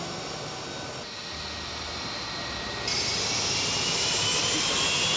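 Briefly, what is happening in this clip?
Jet airliner engine noise, interrupted by abrupt edits.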